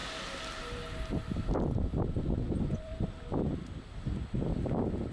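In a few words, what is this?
train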